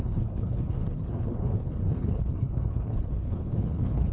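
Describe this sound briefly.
Steady low road and engine rumble heard inside a moving car's cabin.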